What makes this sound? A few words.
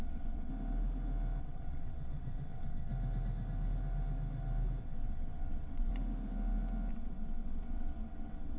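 drone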